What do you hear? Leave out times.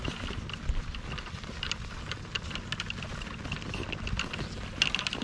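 Golf trolley rolling over bumpy grass: a steady rumble from the wheels with continual rattling and clicking of the clubs and trolley frame.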